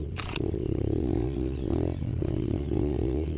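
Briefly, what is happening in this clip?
Dirt bike engine running continuously under load on a rough trail, with knocks and clatter from the bike over uneven ground and one sharp knock late on.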